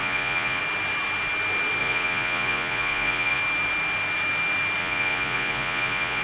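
Steady background hiss with a thin, high whine held at one pitch throughout.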